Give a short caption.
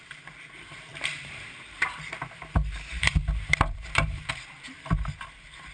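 Ice hockey heard from a camera in the goal net.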